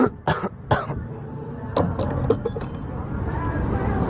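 A person coughs three times in quick succession, about half a second apart, followed about a second later by a few sharp light clicks and taps.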